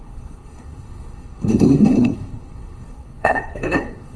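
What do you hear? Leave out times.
Glazed ceramic dish and its lid clinking against each other and the kiln shelf as they are lifted out of an electric kiln.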